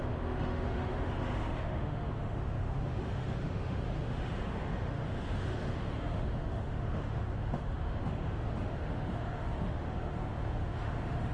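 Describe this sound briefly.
Steady low rumble of wind on the microphone mixed with road and vehicle noise.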